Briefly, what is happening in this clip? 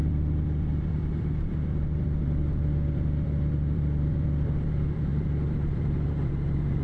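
Large motorcycle's engine running at a steady pitch while riding along a road, with a dense rush of road and wind noise underneath.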